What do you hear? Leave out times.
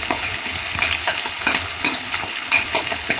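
Hot oil sizzling in a non-stick frying pan as grated vegetables are tipped onto scrambled egg and stirred in, with many irregular knocks and scrapes of a wooden spatula.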